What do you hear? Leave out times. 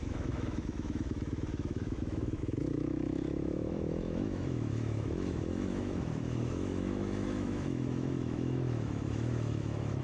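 Yamaha off-road dirt bike's single-cylinder engine ridden hard on a trail, its revs rising and falling continuously with the throttle.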